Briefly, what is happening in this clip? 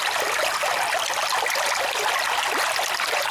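Shallow stream flowing and trickling over rocks, a steady rushing sound.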